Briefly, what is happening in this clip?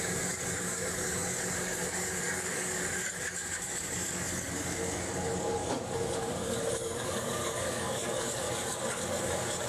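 Ore milling plant machinery running steadily, a continuous mechanical hum made of several held tones over an even noise.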